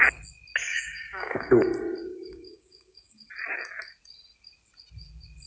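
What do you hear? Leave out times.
Necrophonic spirit-box app on a phone scanning and playing back choppy fragments.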